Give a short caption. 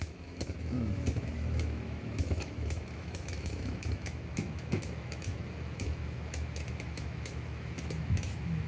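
Two Beyblade Burst spinning tops, one of them a Brave Valkyrie Evolution 2A, spinning together in a plastic stadium: a steady whirring with frequent sharp clicks as they strike each other and the stadium wall.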